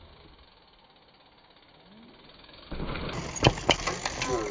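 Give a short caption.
Mountain bike ridden along a dirt jump line: faint rolling noise of tyres on dirt.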